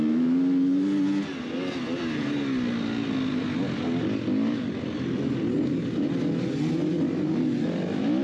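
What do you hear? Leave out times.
Enduro dirt bike engine running and revving, its pitch rising and falling again and again with the throttle.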